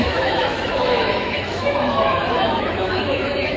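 Background chatter in a busy restaurant: many people talking at once, steady throughout.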